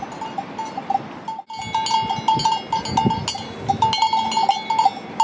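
Neck bells on grazing livestock clanking and ringing irregularly, many small strikes close together, with a brief gap a little under one and a half seconds in.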